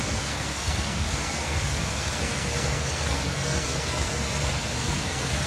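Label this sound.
air bike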